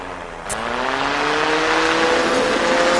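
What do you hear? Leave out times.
Electric car radiator fan motor.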